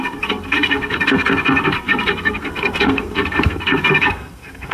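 The hub of an RV furnace's sheet-metal combustion wheel being twisted and worked on the motor shaft: rapid, irregular metal-on-metal scraping and squeaking that stops about four seconds in. The wheel is stuck on the shaft, which he thinks is its set screw binding.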